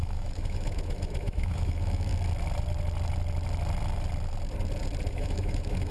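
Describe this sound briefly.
Motorcycle engine running steadily at low speed, heard close up from a camera mounted on the bike.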